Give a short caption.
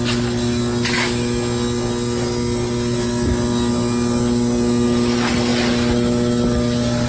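Steady electrical mains hum made of several low tones, with a few faint clicks scattered through it.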